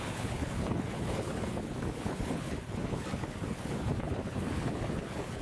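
Strong wind buffeting the microphone over the steady rush of storm-surge waves breaking and washing across a seafront walkway during a severe tropical cyclone.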